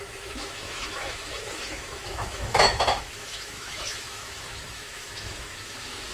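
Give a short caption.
Hand whisk stirring thick, wet cake batter in a stainless steel bowl, with a wet, squelching sound.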